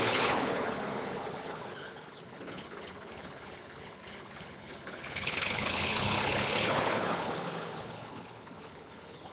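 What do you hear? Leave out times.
Sonalika tractor's diesel engine running and being revved.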